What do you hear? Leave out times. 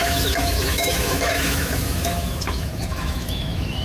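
Metal spoon stirring and scraping chickpeas in an aluminium pressure cooker, with scattered clinks against the pot, some ringing briefly.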